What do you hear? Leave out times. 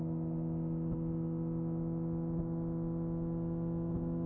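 2004 Honda CBR1000RR Fireblade's inline-four running through an aftermarket Jardine titanium exhaust, holding nearly steady revs at highway cruise.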